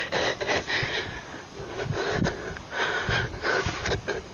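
A woman breathing hard in short, quick breaths while doing burpees, out of breath from the effort, with a soft thump about two and a half seconds in.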